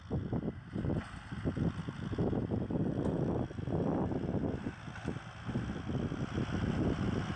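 Kubota M6040SU tractor's diesel engine running under load as it pushes soil with its front blade. Gusty wind buffets the microphone, so the low rumble surges unevenly.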